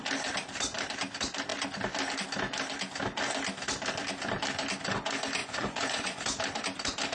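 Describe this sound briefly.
1911 Langwill Bros 5 hp single-cylinder stationary engine running, with a fast, even mechanical clatter.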